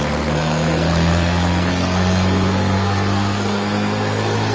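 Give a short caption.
A Cummins 6BT 5.9-litre straight-six turbodiesel in a 1984 Land Rover One Ten running on a chassis dyno.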